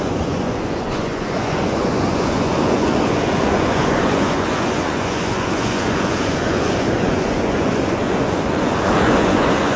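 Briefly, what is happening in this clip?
Ocean surf breaking on a sandy beach, with wind buffeting the microphone.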